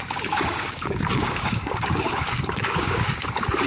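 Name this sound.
water splashing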